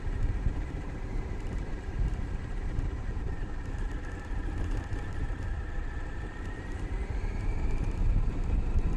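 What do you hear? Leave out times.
Traxxas X-Maxx RC monster truck driving over gravel: the high whine of its brushless electric motor and drivetrain rises and falls in pitch several times with the throttle, over a loud rumble of tyres on gravel.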